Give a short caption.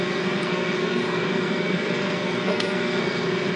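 Microwave oven running: a steady hum with several held tones over an even whirr.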